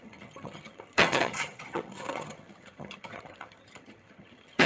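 Aluminium panels of a wrecked Cessna clattering and scraping as they are lifted and handled, with a loud bang about a second in and another sharp bang near the end.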